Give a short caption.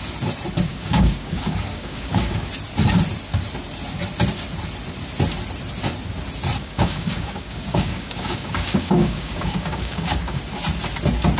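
Salt-bread dough being kneaded by hand on a wooden cutting board: irregular soft thumps and rubbing.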